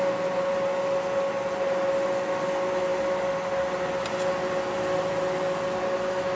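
A steady mechanical hum with one constant tone and a hiss over it, from a motor or fan running without change.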